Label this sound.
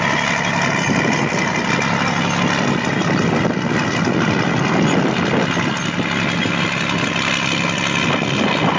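crawler tractor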